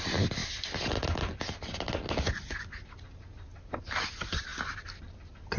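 Pages of a paper booklet being turned by hand: a quick run of faint paper rustles and crinkles in the first two and a half seconds, then a few more around four seconds in.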